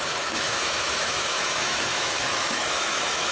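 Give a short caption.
Handheld hair dryer running steadily: an even, unchanging rush of blown air.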